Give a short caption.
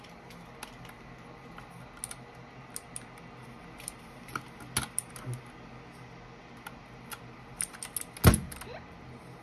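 Scattered, irregular plastic clicks and taps of keycaps being handled on a Keychron K8 Pro mechanical keyboard.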